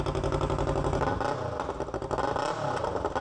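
Yamaha R25 motorcycle's parallel-twin engine running with its exhaust removed, very raspy and shrill. It idles with rapid crackling firing pulses, then is blipped several times from about half a second in.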